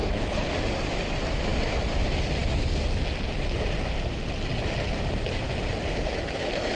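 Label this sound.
wind and skis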